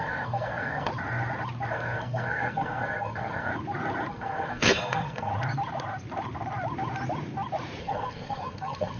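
A single rifle shot about four and a half seconds in, fired at a bird perched in a tree; the bird is hit but flies off. Behind it, a steady run of repeated animal calls.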